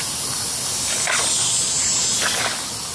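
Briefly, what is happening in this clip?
Steady high-pitched buzzing of insects in the vegetation.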